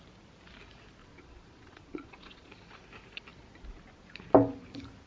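Close-up mouth sounds of a person biting into and chewing a nori-wrapped sushi hand roll: a bite at the start, then many small wet clicks and crackles of chewing. About three-quarters of the way through, a brief vocal sound is the loudest thing.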